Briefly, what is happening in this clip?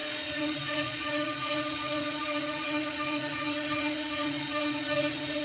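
J-1325 CNC router's spindle running with a steady whine as its carving bit cuts into a teak door panel, over a constant hiss of wood being milled.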